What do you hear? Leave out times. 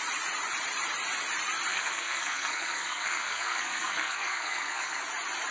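Multi-storey apartment building collapsing.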